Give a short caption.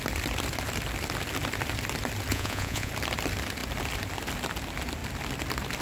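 Rain falling steadily on a street and trees, a continuous hiss.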